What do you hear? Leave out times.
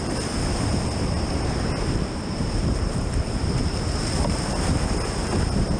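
Loud, steady rushing of creek whitewater at high water, heard close up from a kayak running the rapid.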